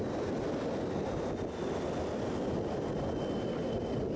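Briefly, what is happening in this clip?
Steady wind rush over the microphone from a moving motorcycle, with the 2007 Triumph Sprint ST 1050's three-cylinder engine running at an even pace underneath.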